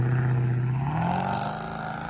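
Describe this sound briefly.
2012 Jeep Grand Cherokee SRT8's 6.4-litre Hemi V8 running at idle through an exhaust with the mid muffler deleted and an X pipe fitted, rear mufflers kept.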